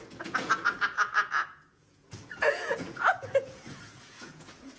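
A woman laughing in quick pulses, about six a second, for a second and a half. About two and a half seconds in comes a higher, pitch-bending vocal outburst.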